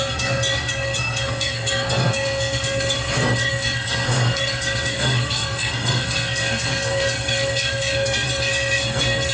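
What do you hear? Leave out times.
Steam locomotive venting steam.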